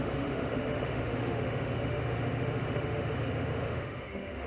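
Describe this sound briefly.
Diesel-hydraulic shunting locomotive's engine running as it moves slowly.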